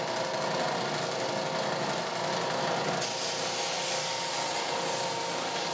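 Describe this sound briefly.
Benchtop power sander running with a steady whine while a split bamboo strip is pressed against it, sanding the raised node down flush to help the strip split cleanly.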